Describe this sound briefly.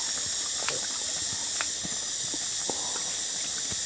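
Steady high-pitched outdoor hiss, with scattered light clicks and taps from a metal ladle against a wok and chopsticks against a coconut-shell bowl.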